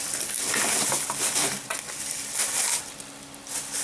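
Clear plastic bag of groundbait rustling and crinkling as it is handled, in short bursts on and off, the loudest a little before three seconds in.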